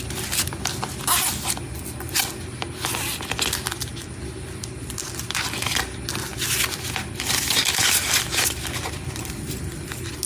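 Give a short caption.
Clear plastic zip-top pouch in a ring binder being pulled open and handled, with paper banknotes slid inside: scattered soft crinkles and rustles.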